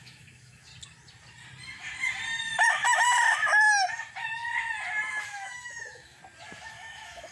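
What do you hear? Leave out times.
Gamecocks crowing and clucking, several calls overlapping.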